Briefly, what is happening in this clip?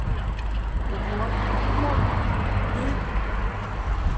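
Outdoor street ambience with an uneven low rumble of wind on the camera microphone, swelling and gusting several times.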